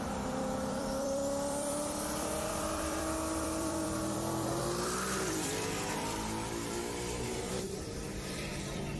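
High-performance car engine accelerating hard, its note rising steadily for about five seconds, then dipping as it shifts gear and carrying on at a steadier pitch.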